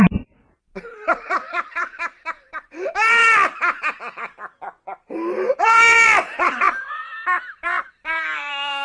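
A person laughing: a run of quick, short 'ha' pulses that swells into two louder laughs about three and five and a half seconds in, ending in a longer held note.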